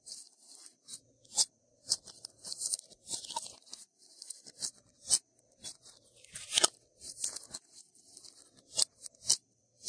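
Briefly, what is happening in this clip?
Glossy slime squeezed, stretched and folded by hand, making irregular sharp clicks and pops.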